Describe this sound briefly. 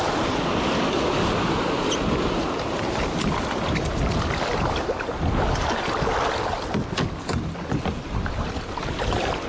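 Strong wind buffeting the microphone over small waves breaking on the beach and water slapping against a kayak's hull.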